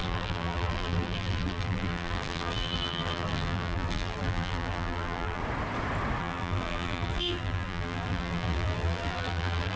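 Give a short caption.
Town traffic heard from a moving car: a steady engine and road rumble, with vehicle horns tooting several times.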